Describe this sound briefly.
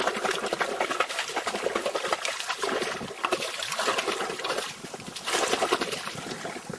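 Sea water splashing and lapping against the side of a boat, with scattered small splashes.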